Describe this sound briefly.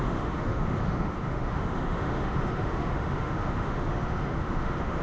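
Steady road noise inside a car cruising at about 60 mph: a low rumble of tyres and engine that holds an even level throughout.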